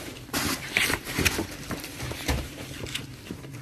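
Glossy catalogue pages being handled and turned: a few short paper rustles and slaps in the first couple of seconds, then a faint low hum.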